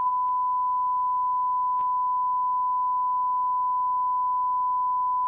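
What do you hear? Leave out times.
Steady 1 kHz line-up reference tone recorded with the colour bars at the head of a videotape master.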